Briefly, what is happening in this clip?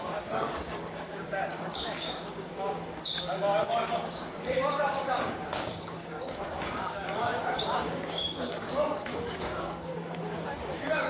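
Live basketball play on a hardwood gym floor: the ball bouncing on the floor, short high sneaker squeaks, and players and onlookers calling out at intervals.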